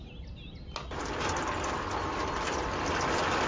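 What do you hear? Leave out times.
A tiny spoon scraping and scooping fine gravel, a few short rasps.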